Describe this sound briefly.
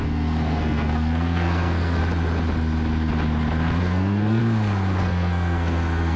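Arctic Cat 1100 Turbo snowmobile's turbocharged three-cylinder four-stroke engine running under throttle on a trail ride.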